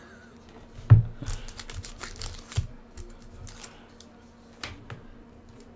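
Hands handling trading cards and a clear plastic card sleeve: a thump about a second in, then a run of light clicks and rustles.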